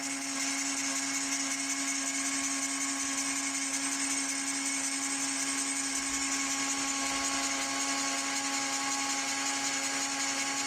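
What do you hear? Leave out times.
Dremel-type rotary tool running at high speed, belt-driving a homemade tool-post grinder spindle while its small stone grinds the jaws of a 7x mini lathe chuck. A steady high whine with a strong hiss that holds unchanged throughout.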